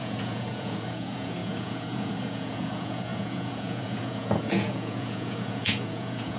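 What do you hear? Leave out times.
Small clicks and taps from fly-tying tools handled at the vise.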